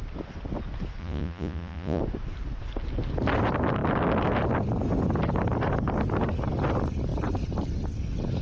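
Wind buffeting the microphone over open water, a loud low rumbling noise that grows heavier and rougher about three seconds in.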